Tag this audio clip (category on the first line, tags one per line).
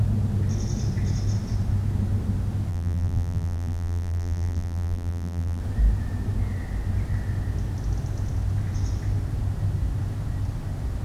Soundscapes > Nature
Dendrophone
weather-data
raspberry-pi
sound-installation
data-to-sound
artistic-intervention
natural-soundscape
nature
modified-soundscape
field-recording
alice-holt-forest
soundscape
phenological-recording